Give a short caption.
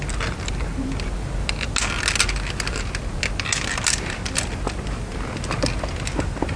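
Scattered light metallic clicks and knocks of via ferrata climbing gear, carabiners clinking against the steel cable and rock.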